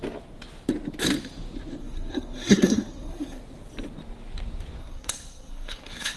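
Metal clinks and rattles of coil springs and small steel parts being slid onto a Harley-Davidson WLA seat post rod, a handful of sharp clinks with the loudest a little over two seconds in.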